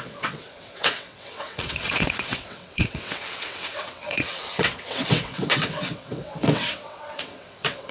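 Irregular knocks, clicks and scuffing as a rack power amplifier and its mains cable are handled and moved, with two sharp clicks about two and a half and four seconds in.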